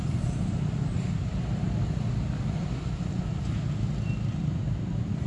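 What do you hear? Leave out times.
Steady low rumble of wind on the microphone.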